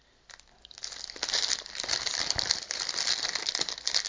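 Plastic packaging bags holding small mounting hardware crinkling and rustling as they are handled, with small clicks of the parts inside. It starts about a second in, after a quiet moment.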